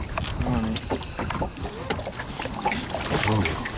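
Low voices and short exclamations on a small boat, over a constant low wind rumble and water noise, with scattered knocks and clicks.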